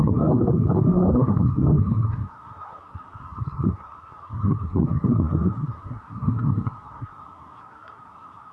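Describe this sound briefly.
Wind buffeting a phone microphone in irregular gusts.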